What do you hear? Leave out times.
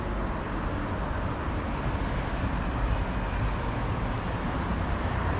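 Steady city street traffic noise.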